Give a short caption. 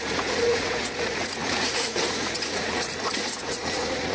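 Komatsu D31P bulldozer's diesel engine running steadily, with a continuous metallic rattling and scattered clicks over it.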